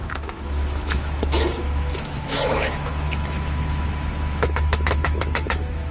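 Open wood fire crackling under a pan of simmering leek broth, with a quick run of sharp cracks about four and a half seconds in.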